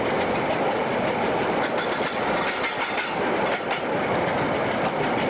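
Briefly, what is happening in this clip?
Narrow-gauge steam locomotive running at speed, a steady loud rumble and rattle of its running gear and wheels on the rails.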